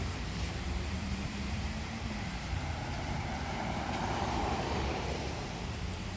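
Road traffic: a steady low rumble of vehicle engines, with a passing vehicle swelling to its loudest about three and a half to four and a half seconds in.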